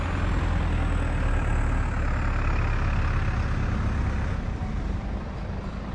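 Heavy road vehicle running close by: a low engine rumble with a faint high whine that rises and then fades. The rumble drops away about four and a half seconds in.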